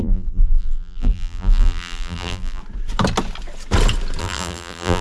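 A vehicle's rear door being opened and a backpack set down and shifted on the back seat: a series of knocks and bumps, the loudest about four seconds in, with rustling of the pack in between.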